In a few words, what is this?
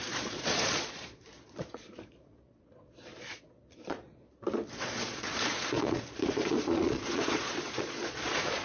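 packaging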